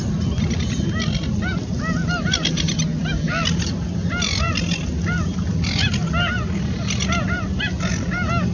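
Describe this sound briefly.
A flock of waterbirds calling with many short, repeated honking yaps that overlap throughout, over a low steady hum.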